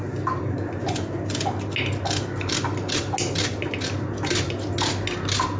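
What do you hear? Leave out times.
Raw onion being sliced in the hand over a metal pot, pieces dropping in.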